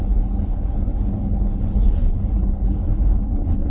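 Steady low road and tyre rumble inside the cabin of a Mercedes-Benz EQC 400 electric SUV on the move.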